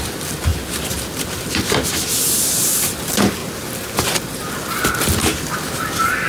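Damp paper towels rustling as they are pressed on and peeled off slices of tofu on a metal tray, with a few sharp light clicks and taps.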